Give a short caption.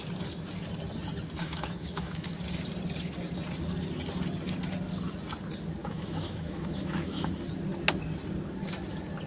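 Outdoor ambience: a steady high-pitched insect drone over a low steady hum, with a few sharp clicks and light rustles.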